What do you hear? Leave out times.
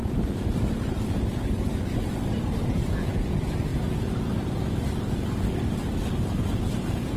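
Small boat's engine running steadily while under way across the water, with wind rumbling on the microphone.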